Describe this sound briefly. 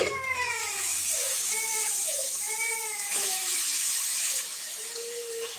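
Raw chicken pieces dropped into hot oil and masala in a steel wok, sizzling hard.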